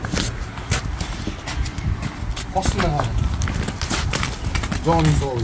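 A cow's hooves clopping on asphalt as it is led along at a walk, with irregular hard knocks.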